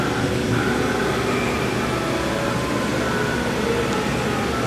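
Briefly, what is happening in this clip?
A YCM TV-158B vertical machining center running with its table traversing: a steady mechanical hum with faint whining tones that drift slowly in pitch.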